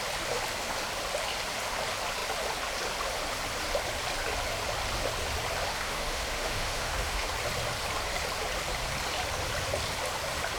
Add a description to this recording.
Near Gaberje - Under stone birdge on stream Branica. Lom Uši Pro, Mix Pre3 II